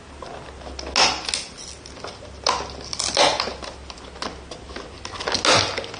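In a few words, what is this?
plastic wrap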